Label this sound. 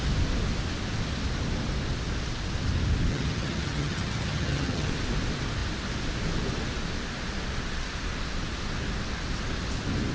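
thunderstorm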